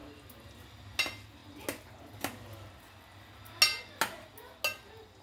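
A spoon clinking against the side of a stainless steel pot as fried bread pieces are stirred in sugar syrup: about seven sharp, irregular knocks, the loudest a little before the four-second mark.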